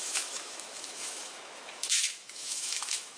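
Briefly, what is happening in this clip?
Footsteps crunching and rustling through dry leaves and undergrowth: a string of crackles that fade as the walker moves away.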